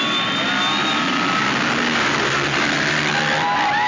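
A pack of motocross dirt bikes revving hard together as they accelerate away from the start, a dense, steady engine noise with thin high whining tones over it.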